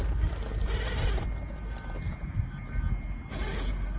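A Vanquish Phoenix RC rock crawler on Traxxas TRX-4 axles crawls up a rock crevice. Its electric motor and gears whine at a steady pitch, and its tires scrabble and scrape on the stone a few times, over a steady low rumble.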